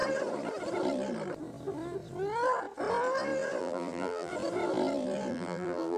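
Spotted hyenas calling in a loud, overlapping chorus of rising whoops and excited giggles as they mob a lion, mixed with the lion's snarls. The calls break off briefly about three seconds in, when the lion lunges into the pack.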